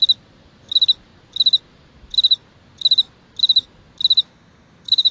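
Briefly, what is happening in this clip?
A cricket chirping.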